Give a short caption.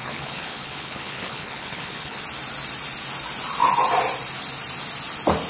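Masala-batter-coated peanuts deep-frying in hot oil in a wok: a steady sizzling hiss of bubbling oil.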